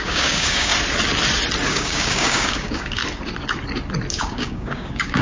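A mouthful of crispy fish taco being chewed, the fried batter crunching, strongest in the first half, then a few sharp mouth clicks as the chewing slows.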